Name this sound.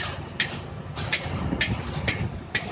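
truck crane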